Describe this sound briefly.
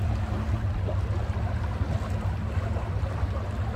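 Steady rush and gurgle of moving water around a boat, over a constant low rumble, with a faint hum coming and going.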